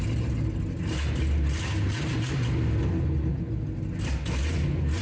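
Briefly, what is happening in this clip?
1970 GMC C30 truck engine, heard from inside the cab. It idles steadily.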